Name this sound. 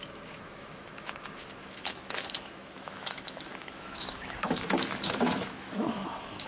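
fishing tackle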